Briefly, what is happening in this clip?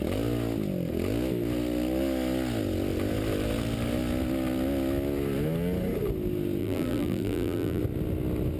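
Pit bike engine heard close up from the rider's helmet, revving hard and easing off again and again.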